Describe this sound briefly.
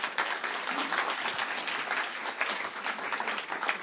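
Audience applauding with many hands clapping together.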